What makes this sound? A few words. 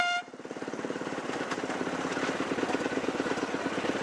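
miniature train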